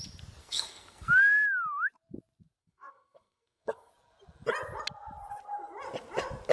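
Jindo dog whining in short high calls. The loudest is a whistle-like call that rises and falls about a second in, and a longer held whine comes near the end, with a few light clicks.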